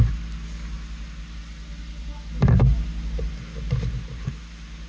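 A few dull thumps of handling noise, the loudest nearly three seconds in, as a plastic drink bottle is held and turned close to the microphone, over a low steady hum.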